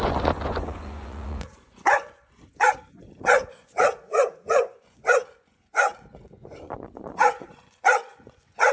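A steady, loud rushing noise cuts off sharply about one and a half seconds in. Then a dog barks repeatedly, about a dozen sharp barks at a quick, even pace, pausing briefly partway through.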